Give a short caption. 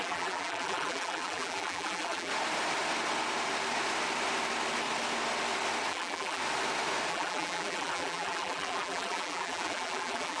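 Single-engine light aircraft's piston engine and propeller running steadily at cruise, heard from inside the cockpit.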